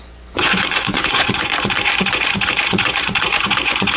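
Singer 111W101 industrial walking-foot sewing machine, driven by a servo motor, starting up about half a second in and then running steadily, stitching through folded denim with a fast, even clatter of needle strokes.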